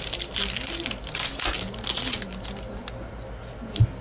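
Hands flipping through a pack of 2015-16 Upper Deck SPx hockey cards: a quick run of crisp card clicks and slides that thins out after about two and a half seconds. A sharp thump near the end.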